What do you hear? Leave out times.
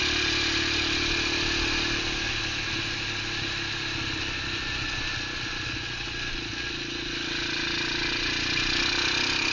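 X19 super pocket bike engine running under way, heard from on the bike.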